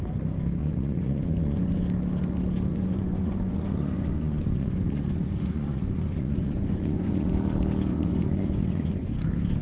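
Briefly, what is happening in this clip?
A small boat's engine running steadily, its pitch wavering a little now and then.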